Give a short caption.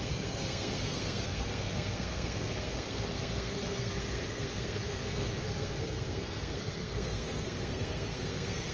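Airbus A330-200F freighter's twin jet engines at taxi power as the airliner rolls slowly past.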